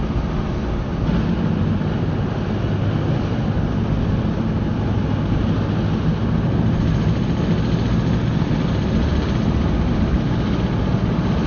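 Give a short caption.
Mercedes-Benz Unimog's diesel engine running steadily as the truck drives along.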